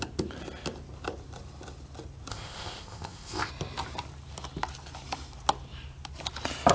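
Scattered small clicks and taps of electrical wiring work: a small screwdriver on the terminal screws of a hoist control box and wires being handled. A steady low hum runs underneath, and a louder knock comes near the end.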